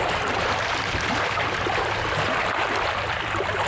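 Bay water lapping and splashing at the shoreline in a steady, irregular wash, over a steady low hum.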